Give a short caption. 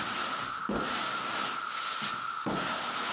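Push broom sweeping loose hay across a wooden plank floor.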